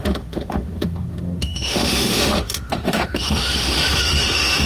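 Cordless drill driving a screw into the van wall to fix a metal bracket. It runs in two bursts, a short one about two seconds in and a longer one of about a second and a half, with a steady motor whine. A few light clicks of handling come before them.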